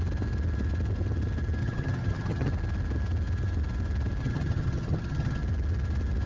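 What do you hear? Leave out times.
Helicopter engine and rotor noise heard from on board: a steady, low, heavy drone with a few faint, thin whining tones above it.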